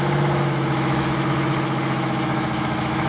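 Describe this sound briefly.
1979 Ford 9000 truck engine running.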